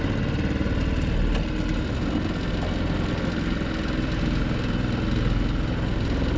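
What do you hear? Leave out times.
Tohatsu 5-horsepower four-stroke outboard motor running steadily, pushing a small sailboat along under power.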